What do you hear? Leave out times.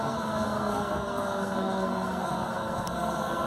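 Inside a Renfe Series 447 electric multiple unit slowing through a station.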